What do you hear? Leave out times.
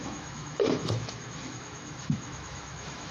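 Thick blended marinade paste poured from a blender jug onto raw chicken pieces in a plastic bowl, with several short knocks and soft plops spread through.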